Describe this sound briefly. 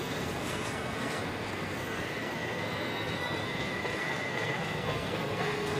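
CSX double-stack container train's freight cars rolling past steadily.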